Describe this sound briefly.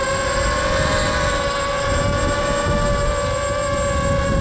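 Eachine Assassin 180 quadcopter's brushless motors and propellers whining steadily in flight, the pitch drifting slightly, over a low rumble.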